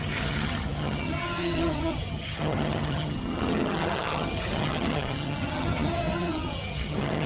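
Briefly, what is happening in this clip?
Fly Wing FW450 V2 electric RC helicopter in flight on a 3S LiPo: the steady whine and buzz of its motor and rotor.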